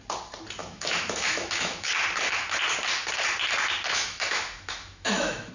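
A small audience applauding: a few scattered claps that swell into steady applause about half a second in and die away near the end.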